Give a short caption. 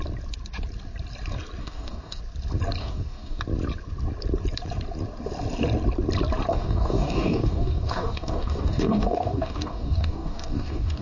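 Water heard through an underwater camera as it moves over a reef: a steady low rumble with uneven gurgling and sloshing and scattered sharp clicks. The sound starts suddenly just after the opening.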